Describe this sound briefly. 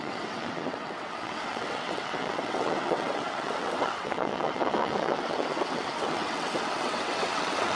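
Road traffic: cars and trucks passing, a steady rumble that swells and fades several times as vehicles go by.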